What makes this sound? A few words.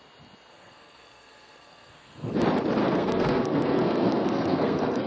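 wind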